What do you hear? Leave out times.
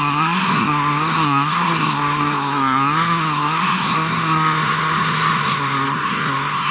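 Husqvarna 542RBS 42cc two-stroke backpack brush cutter running at high revs while cutting tall grass with square 2.4 mm trimmer line.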